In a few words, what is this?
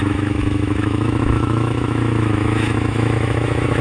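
motorcycle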